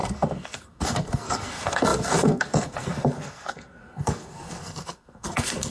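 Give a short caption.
Cardboard box being opened and handled: flaps and panels scraping and rustling, with irregular knocks as wooden toy pieces are slid out and set down.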